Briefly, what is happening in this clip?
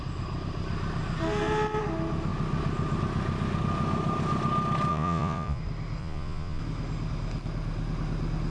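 Locomotive horns sounding the Semboyan 35 signal over the low rumble of trains.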